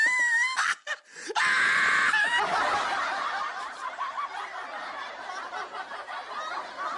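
A high, wavering scream that breaks off about half a second in, a second short outburst, then laughter from many voices that carries on steadily, like a laugh track.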